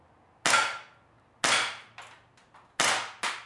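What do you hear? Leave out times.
Umarex Heckler & Koch USP CO2 blowback airsoft pistol firing 6 mm BBs.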